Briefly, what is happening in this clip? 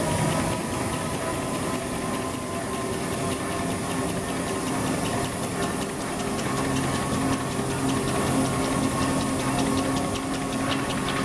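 Paper hand towel machine with laminating rollers running: a steady mechanical hiss and rumble.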